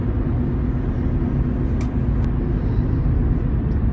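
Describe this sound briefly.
Steady low rumble of road and engine noise inside a moving car's cabin.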